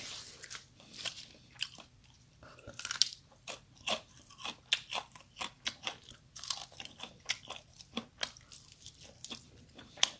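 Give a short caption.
Close-up crunching and chewing of crispy fried chicken breading, with many short crisp bites and chews.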